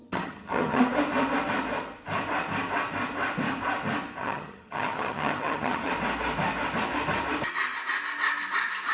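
Fine-toothed back saw (dovetail saw) cutting dovetails in a wooden board by hand: quick runs of back-and-forth rasping strokes broken by several short pauses between cuts.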